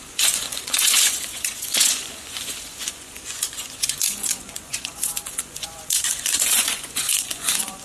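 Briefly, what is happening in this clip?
Dry branches and twigs snapping and crackling as they are broken and dragged by hand through brush, with rustling of dry leaves and grass. It comes as an irregular string of sharp cracks.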